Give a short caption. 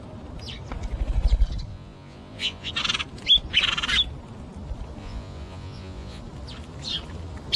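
House sparrows chirping: scattered single sharp chirps, several of them loud. Between them come a few short noisy rushes.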